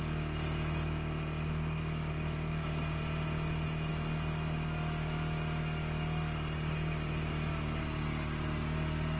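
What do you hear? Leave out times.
CF Moto CForce 550 ATV's single-cylinder engine running under load while pulling through deep snow.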